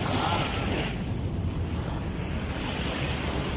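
Small waves washing onto a sandy shore, with wind rumbling on the microphone.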